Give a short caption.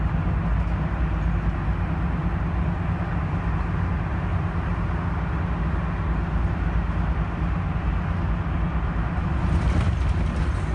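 Cabin ride noise of a 2013 NABI 42-BRT transit bus cruising at freeway speed: the steady low drone of its Cummins Westport ISL G natural-gas engine mixed with road noise.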